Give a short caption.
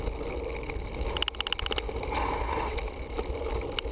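Mountain bike descending a dirt singletrack: steady wind rumble on a handlebar-mounted action camera and tyres rolling over dirt and leaves, with scattered sharp rattles and knocks from the bike over rough ground.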